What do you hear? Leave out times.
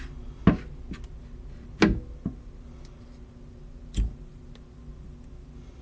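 Knife and fork cutting a breaded pork chop on a plate: light scraping and scratching.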